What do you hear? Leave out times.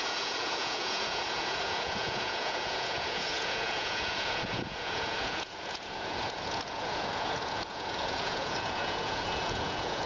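Passenger train coaches rolling past on the track close by, a steady rushing rumble of wheels on rails.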